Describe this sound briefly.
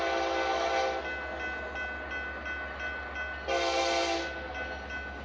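A Union Pacific freight train passing close by, a steady rush of wheel and rail noise. After a cut, a BNSF diesel locomotive's multi-chime air horn sounds two long blasts and one short blast, the opening of the grade-crossing signal, over a low engine rumble as the train approaches.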